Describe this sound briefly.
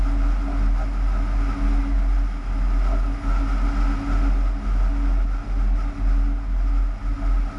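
Cab noise of a Class 186 TRAXX electric locomotive running light: a steady drone, with a constant hum over a heavy low rumble that wavers a little.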